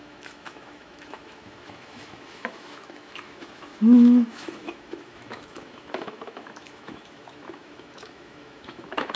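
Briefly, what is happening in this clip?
Close-miked eating sounds.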